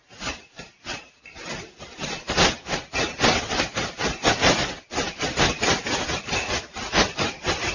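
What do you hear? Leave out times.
Sandpaper rubbed quickly back and forth along a thin wooden kite stick, sanding it smooth.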